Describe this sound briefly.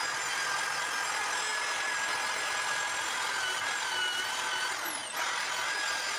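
Electric angle grinder with an abrasive disc running against long-dead cedro rosa root wood: a steady high whine over a grinding rasp.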